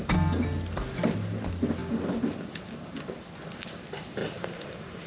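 An insect trilling steadily, one high unbroken tone. A single sharp click about four seconds in.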